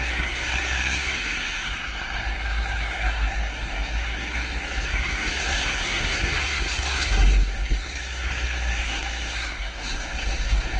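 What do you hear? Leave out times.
Engine of a 250 cc four-stroke racing kart heard from onboard, its note rising and falling again and again as the kart speeds up and slows for corners.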